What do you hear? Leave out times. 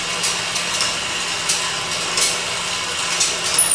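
Erector set amusement ride running on its small electric motor and pulley drive: a steady mechanical whir with scattered light metallic clicks and a couple of brief high squeaks.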